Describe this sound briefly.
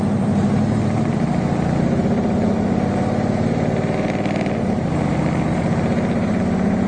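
Chevrolet Avalanche 2500's 8.1-litre (496 cubic inch) Vortec V8, fitted with aftermarket cylinder heads and camshaft, idling through its exhaust.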